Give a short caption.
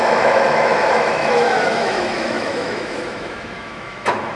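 Mexpol TUB 560 center lathe running with its spindle and chuck turning at speed, a steady mechanical drone with several fixed tones.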